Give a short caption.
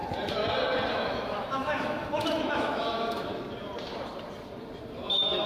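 Players shouting to each other during a five-a-side football match, with sharp knocks of the ball being kicked, all echoing in a large hall.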